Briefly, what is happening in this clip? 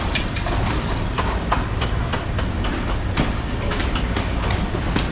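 Steady low hum and hiss of shop background noise, with scattered light clicks and taps.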